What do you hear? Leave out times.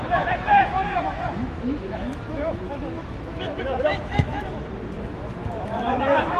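Footballers shouting and calling to one another on the pitch in several bursts, with occasional thuds of the ball being kicked.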